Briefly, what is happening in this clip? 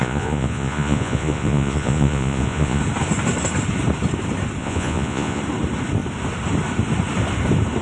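A Pakistani passenger train coach running at speed, heard at its open door: a steady loud rumble of wheels on the track with rapid clicking and clattering over rail joints.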